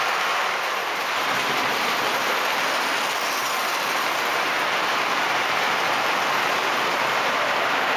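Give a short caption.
O gauge model trains running on the layout's track: a steady rolling clatter of wheels over the rails as coaches and a goods train with tank wagons pass close by.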